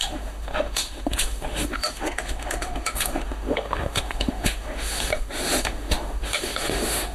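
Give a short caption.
Close-miked eating: chopsticks clicking and scraping against a ceramic bowl, mixed with chewing and biting. The clicks come thick and irregular, with a few short rougher smears.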